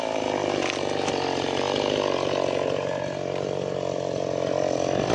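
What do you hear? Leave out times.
Maestro Plus CS6500L two-stroke gasoline chainsaw cutting into a felled teak trunk.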